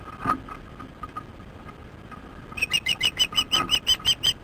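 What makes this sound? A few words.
osprey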